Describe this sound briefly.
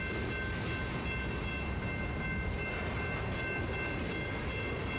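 Freight train covered hopper cars rolling past close by, with a steady rumble and clickety-clack of wheels over the rail joints.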